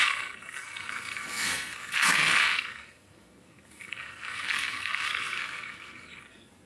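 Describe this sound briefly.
Porcupine rattling its raised quills as a defensive warning.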